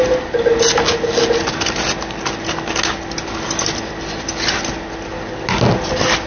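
Hands handling and folding a sheet of embossed paper tissue: soft rustles and crinkles of the paper, with a knock about five and a half seconds in.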